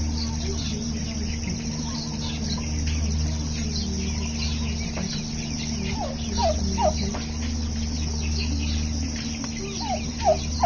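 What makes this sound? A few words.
turkey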